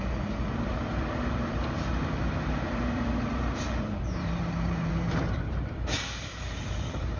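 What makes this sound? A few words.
garbage truck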